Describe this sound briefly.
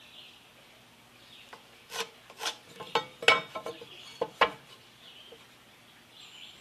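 Light taps and clicks as a board is marked with a metal speed square and pencil.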